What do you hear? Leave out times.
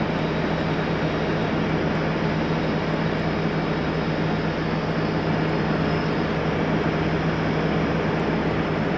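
Heavy wrecker's diesel engine running steadily under a constant hiss.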